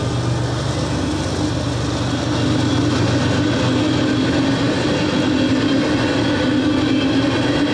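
A freight train of hopper cars rolling steadily through a grade crossing, with a dense rumble and rattle of wheels on the rails. It grows a little louder about two and a half seconds in.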